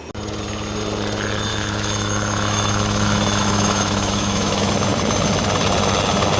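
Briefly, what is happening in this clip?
Light turbine helicopter flying close by: a steady high turbine whine over the rotor and engine noise.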